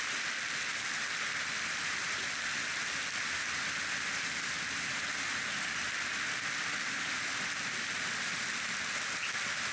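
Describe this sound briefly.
Pond fountain's tall jet spraying.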